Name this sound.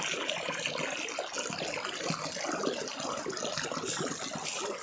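stream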